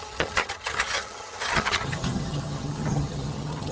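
Sharp clicks and knocks of the metal emergency roof hatch being worked free and lifted off a school bus roof. About halfway through, a steady low rumble takes over, with one loud thump near the end.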